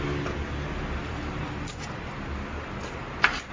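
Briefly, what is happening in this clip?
Garlic cloves being peeled by hand and worked with a kitchen knife on a plastic cutting board.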